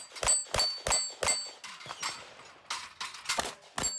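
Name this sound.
pistol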